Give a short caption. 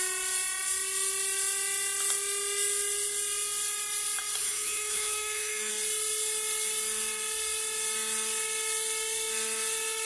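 Bedini recovery-circuit motor spinning up toward about 28,000 rpm, a steady whine that rises slowly and smoothly in pitch over a high hiss.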